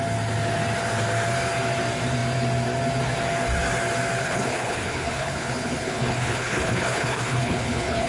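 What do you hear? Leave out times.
Upright vacuum cleaner running steadily over carpet, its motor holding a constant whine.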